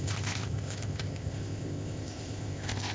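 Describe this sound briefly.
Plastic ice cream bar wrappers crinkling in short bursts as they are handled and put into a plastic basket, over a steady low hum.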